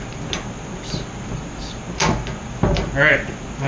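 Metal clips of a crab pot harness knocking against the wire frame of the pot as they are hooked onto its corners: a few light clicks, then two sharper knocks a little past halfway.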